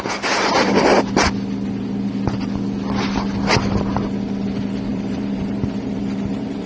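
Scraping rustles of sand and scales as a desert viper shifts its coils and settles into loose sand, loudest in the first second or so and again briefly near the middle, over a steady electrical hum.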